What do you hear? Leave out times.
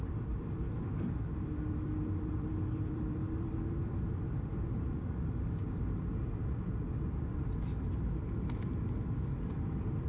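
Steady cabin noise inside an Airbus A220 on descent: the rush of air and the hum of its Pratt & Whitney PW1500G geared turbofans, heard at a window seat by the wing.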